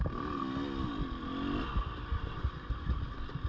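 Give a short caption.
Off-road motorcycle engine on a race trail, its revs rising and falling constantly, with clattering and scraping from the bike over rough ground.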